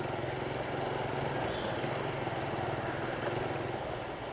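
Motorcycle engine running steadily at a low, even pitch as the bike rides along, easing off slightly near the end.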